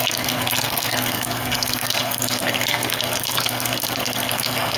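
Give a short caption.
Water trickling and dripping down a dart frog vivarium's water feature over wet soil and stones, a continuous patter of small drips, under a faint steady low hum.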